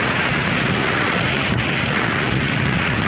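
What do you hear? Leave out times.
Low, steady rumble of the Baker underwater atomic blast as given on the soundtrack.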